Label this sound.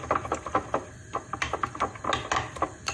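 spoon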